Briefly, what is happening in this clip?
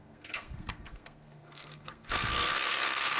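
Bolts being worked with tools: scattered ratchet clicks and clanks of metal parts.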